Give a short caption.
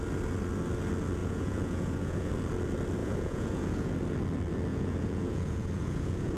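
Yamaha R3's parallel-twin engine running steadily at high highway speed, around 165 km/h, under heavy wind rush on the microphone.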